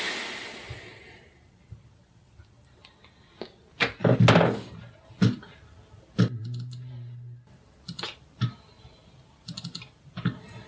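Scattered keystrokes and clicks on a computer keyboard and mouse at a desk, with a few heavier thunks, the loudest about four seconds in. A short hiss of noise opens it.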